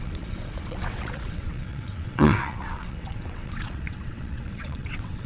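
Steady low rumble of wind and water lapping around a kayak, with one short, loud sound about two and a half seconds in that falls in pitch.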